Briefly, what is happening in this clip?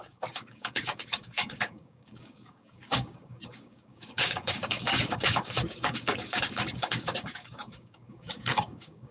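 A deck of oracle cards being shuffled by hand.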